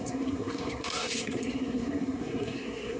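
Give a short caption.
Water poured from a steel tumbler into a pressure cooker, splashing in three short bursts.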